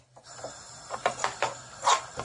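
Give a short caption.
A spoon knocking and scraping against a nonstick frying pan in irregular sharp strikes while riced cauliflower is stir-fried, over a faint steady hiss of frying.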